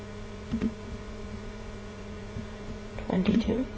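Steady electrical mains hum in the recording, with a few faint clicks and a brief louder noise about three and a half seconds in.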